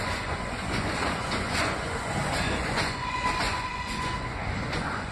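R143 subway train rolling past on elevated track and pulling away, its wheels clacking over the rail joints in an uneven beat of roughly one to two clicks a second.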